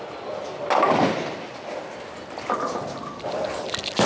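Bowling alley background noise during a bowler's approach: a steady low clatter of the alley, with one sudden louder crash about a second in that dies away over about half a second.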